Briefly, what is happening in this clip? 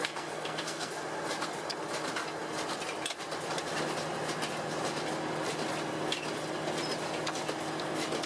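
Ferrari Futura automatic transplanter at work: a dense, irregular clatter of clicks and knocks from its plant-tray and planting mechanism, over the steady hum of the carrier machine's engine.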